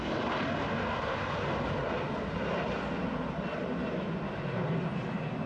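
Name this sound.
jet engine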